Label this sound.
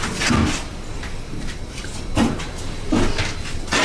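knocks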